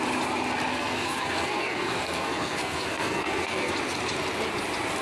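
Steady outdoor din of a large crowd, with faint murmur of voices and a few short clicks a little past the middle.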